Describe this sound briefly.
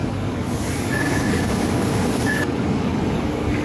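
Steady industrial hall background noise: a continuous low mechanical rumble.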